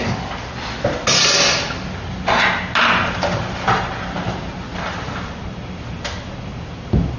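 Short scrapes, clunks and clicks of things being handled, the loudest a brief rush about a second in and a couple of low thumps near the end, over a faint steady low hum.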